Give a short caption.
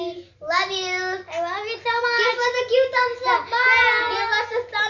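A child singing.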